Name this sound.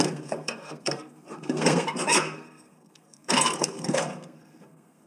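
tin snips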